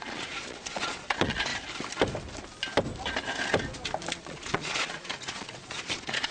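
Irregular knocks and cracks of a hand tool striking earth and wood, about half a dozen sharper strikes spaced unevenly.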